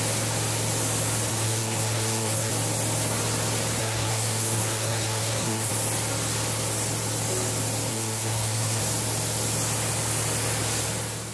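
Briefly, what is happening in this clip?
Pressure washer jet blasting water onto a concrete floor.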